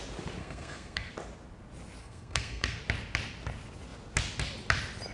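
Chalk tapping and scraping on a blackboard as an equation is written: faint at first, then a string of short, irregular taps from a little under two and a half seconds in.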